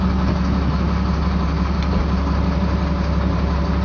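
A steady low mechanical hum, like an idling engine or running motor, with a faint click about two seconds in.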